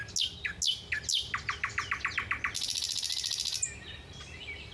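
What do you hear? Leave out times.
Birds chirping and calling.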